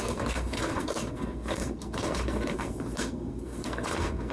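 Packaged snacks handled on a shelf: plastic bags crinkling, with a few sharp clicks and taps at uneven intervals.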